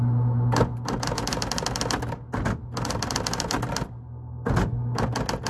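Smith-Corona Super Correct XT electric typewriter being typed on: quick runs of typebar strikes with short pauses between them, over the steady hum of its motor. The machine is working.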